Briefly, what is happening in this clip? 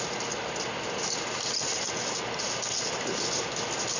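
Steady rushing noise of a fan running.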